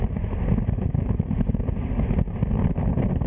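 A motorcycle riding along, heard mostly as heavy, steady wind buffeting on the microphone of a camera mounted on the bike, with road and engine noise underneath.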